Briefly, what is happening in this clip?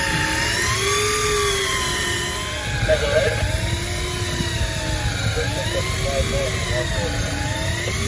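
Electric deep-drop fishing reel's motor whining as it winds line up from depth.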